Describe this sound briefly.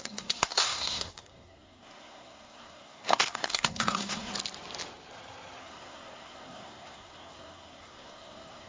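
A car tyre rolling over and crushing brittle and soft objects on asphalt.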